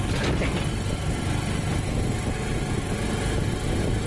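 Car driving along a road, heard from inside the cabin: a steady low engine and road rumble, with a brief louder rush about half a second in.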